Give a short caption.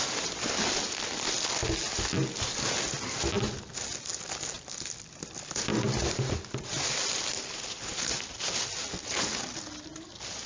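Plastic packaging and bubble wrap being handled and pulled about, rustling and crinkling continuously with irregular sharp crackles.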